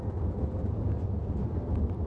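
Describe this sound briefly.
Steady low rumble inside the cabin of a moving city passenger vehicle, with a few faint ticks and rattles.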